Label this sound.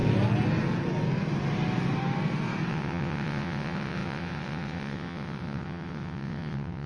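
race car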